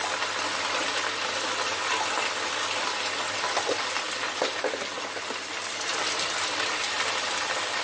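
Lettuce greens sizzling in a wok over a high gas flame, a steady hiss as the leaves give off their water. A few light clicks about four to five seconds in.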